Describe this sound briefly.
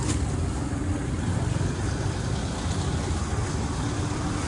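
Steady low rumble of passing road traffic in an outdoor street market, with a couple of faint clicks.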